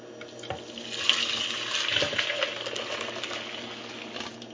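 Foamy egg-and-milk eggnog mixture poured from a mixing bowl into a pot: a faint pouring and splashing that starts about a second in and tails off near the end.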